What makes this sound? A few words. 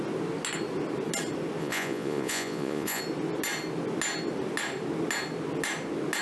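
hammer on anvil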